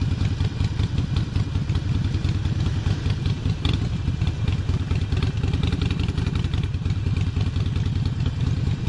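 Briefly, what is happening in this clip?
Harley-Davidson Forty-Eight XL1200X's 1200 cc air-cooled V-twin running through a Vance & Hines full exhaust system: a low, steady engine note with a few short clicks.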